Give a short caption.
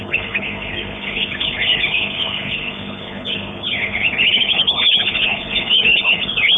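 Cucak hijau (green leafbird) singing: a rapid, varied stream of high chirps and trills in bursts with brief pauses.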